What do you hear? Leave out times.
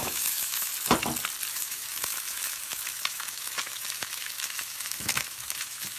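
Whole koi fish (climbing perch) sizzling steadily in hot oil in a skillet.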